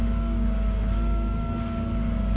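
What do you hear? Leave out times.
Volvo EWR150E wheeled excavator working: steady diesel engine running with a high whine that dips in pitch now and then, and a few short clicks.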